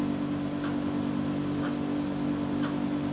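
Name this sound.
ticking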